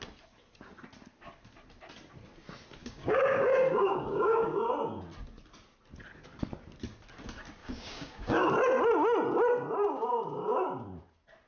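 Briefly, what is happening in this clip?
Husky-type dog vocalising in play.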